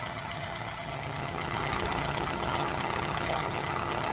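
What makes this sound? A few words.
tractor engine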